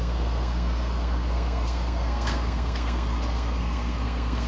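A steady low hum with a few faint light clicks and taps of small metal parts, like a small screwdriver being worked on a carburetor float.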